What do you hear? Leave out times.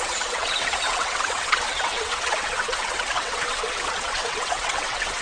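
A steady, even rushing hiss, like running water, with no breaks.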